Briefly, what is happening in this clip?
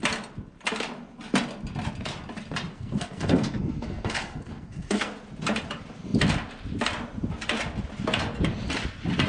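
Boots descending steep steel fire-tower stairs.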